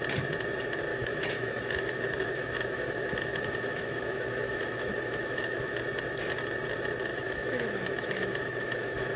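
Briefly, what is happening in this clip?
A steady hiss with a high whine, with scattered faint clacks of plastic DVD cases being handled.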